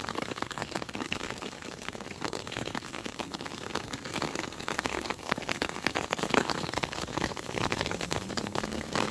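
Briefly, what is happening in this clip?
Steady rain, with dense drops pattering close to the microphone.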